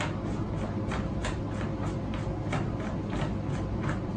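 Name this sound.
scooter throttle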